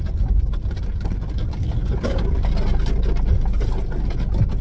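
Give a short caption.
Rain pattering on the roof and windows, heard from inside a car cabin over the low rumble of the car rolling slowly.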